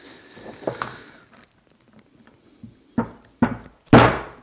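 Hammer tapping a screwdriver to drive a tight push-on washer into its groove on a velomobile brake axle: three sharp metallic taps in quick succession a little past halfway, the last the loudest and ringing briefly. Before them comes a faint scraping of metal on metal.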